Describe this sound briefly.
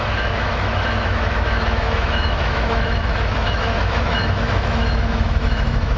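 Diesel locomotives leading a CN freight train approaching: a steady low engine rumble that grows slightly louder.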